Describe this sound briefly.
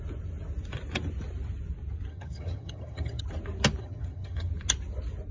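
Hard plastic adapter bracket being handled and fitted onto a metal post: small taps and rattles.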